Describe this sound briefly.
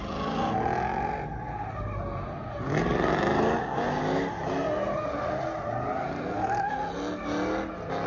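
Pickup trucks doing burnouts: engines held at high revs while the rear tires spin and squeal on the pavement.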